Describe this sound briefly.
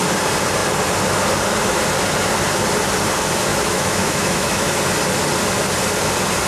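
Shopping-basket washing machine running: a steady rush of water spray over the hum of its motor.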